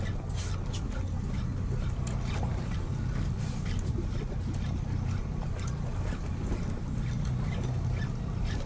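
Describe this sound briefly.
Boat engine idling, a steady low hum, with wind on the microphone and scattered sharp ticks throughout.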